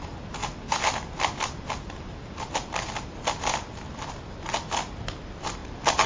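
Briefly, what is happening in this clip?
A plastic 6x6 speedcube being turned fast by hand: runs of rapid clicking and clacking layer turns, broken by short pauses.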